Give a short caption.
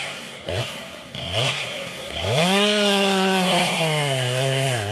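Stihl MS 462 C-M two-stroke chainsaw running at full throttle and cutting into dead red gum, its note sagging and recovering under load.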